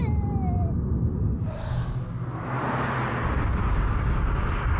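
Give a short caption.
A small child's voice inside a moving car over the engine's rumble.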